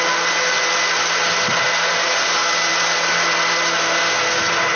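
Electric jet-drive unit of an e-surfboard running steadily at high power in a water test tub, drawing close to 50 amps: a steady motor whine over churning, frothing water.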